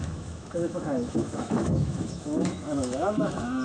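Men's voices calling to coax cattle, with a few sharp knocks of hooves on the metal loading ramp of a livestock trailer.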